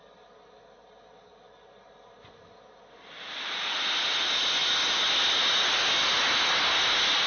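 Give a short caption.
Rebuilt Bulleid West Country class steam locomotive 34046 'Braunton' gives one short whistle.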